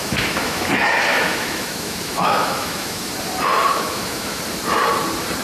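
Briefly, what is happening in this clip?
A man breathing hard after exercise.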